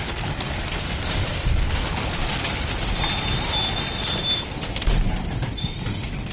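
Heavy rain and hail beating down on a wooden deck: a dense hiss packed with sharp clicks of hailstones striking. There is a thump about five seconds in, and after it the downpour sounds quieter.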